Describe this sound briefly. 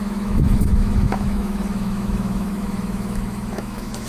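Handling noise from taking wired earphones out of a clear plastic blister pack.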